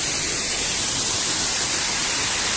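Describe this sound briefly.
Steady rushing of falling water from a waterfall.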